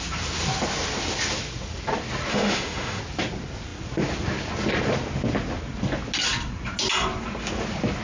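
Clothes being handled and put on: scattered rustles, light knocks and clatters, with two louder brushing sounds about six and six and a half seconds in.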